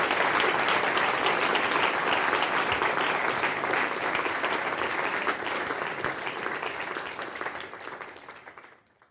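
Audience applauding, a dense patter of many hands clapping that tapers off over the last few seconds and stops just before the end.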